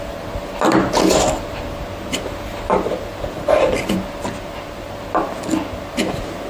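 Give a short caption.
Handling noise: scattered clicks and knocks as small plastic safety lights are handled and pressed.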